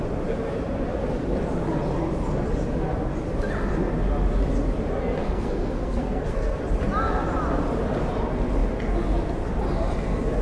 Waiting in the station for the Metro train to arrive, and then the train arriving. You can hear the nice sounds of people in the space, and the acoustics of the station, and the sounds of trains arriving on more distant platforms. The recording was made with on-board EDIROL R09 microphones.